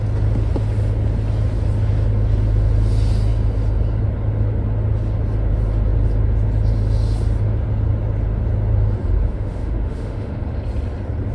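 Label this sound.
car engine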